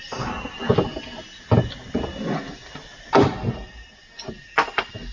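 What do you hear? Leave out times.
Irregular knocks and thuds of wooden floor planks being fitted and hammered, a dozen or so scattered sharp blows with gaps between them.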